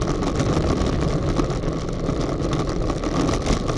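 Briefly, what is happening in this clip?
Wind rushing over the microphone of a Contour+ action camera carried by a road cyclist at about 40 to 47 km/h.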